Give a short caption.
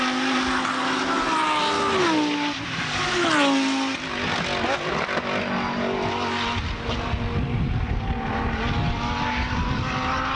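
Lamborghini Huracán GT3 race cars' V10 engines passing one after another.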